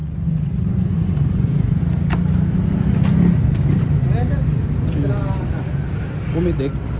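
A motor vehicle engine running steadily, its low rumble swelling to its loudest about three seconds in, with a sharp click about two seconds in and people talking faintly.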